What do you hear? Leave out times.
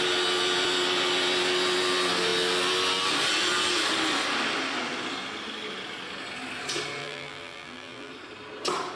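Abrasive cut-off wheel on an automatic rod-cutting machine grinding through steel rod, a loud steady screech.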